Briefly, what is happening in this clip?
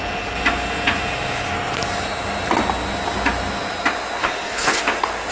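3.5-inch floppy disk drive working through a ScanDisk surface scan: the read head steps across the tracks with irregular clicks and ticks, broken by a few short rasping bursts, over a faint steady hum.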